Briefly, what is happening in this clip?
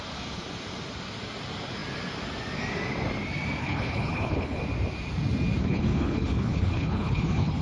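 Jet engines of a Jetstar Airbus A321 whining steadily as it taxis and lines up on the runway.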